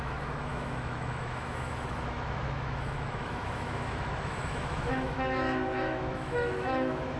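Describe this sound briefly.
Approaching C-class diesel-electric freight locomotives run with a low, steady engine rumble that grows gradually louder.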